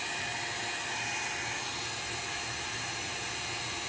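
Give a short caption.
Electric hot-air blower running steadily: a continuous rush of air with a high motor whine over it, its tone shifting a little a few times.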